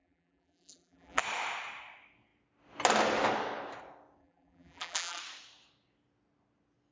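Three sharp metal-on-metal strikes on a steel bench block during number-punch stamping of a steel part, about two seconds apart, each trailing off over about a second.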